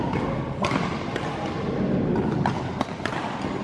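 Badminton rackets striking the shuttlecock in a rally: several sharp hits, three in quick succession near the end, over the steady background noise of a large sports hall.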